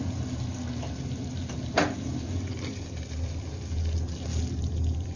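Thick masala gravy simmering in a steel pot and being stirred with a spoon, over a steady low hum. There is one sharp knock about two seconds in.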